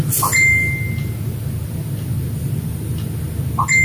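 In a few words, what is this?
nail nippers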